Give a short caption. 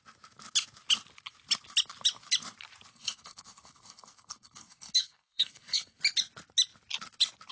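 Many very short, high squeaks in quick, irregular clusters with brief pauses between them.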